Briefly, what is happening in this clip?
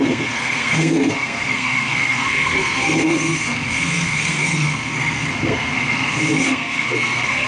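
Sawmill machinery running steadily, a constant hiss with a high whine, while a log is shifted on the mill's steel carriage.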